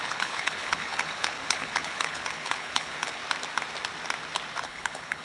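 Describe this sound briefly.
Audience applause.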